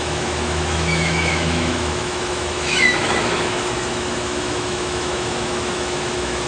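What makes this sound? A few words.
ambient noise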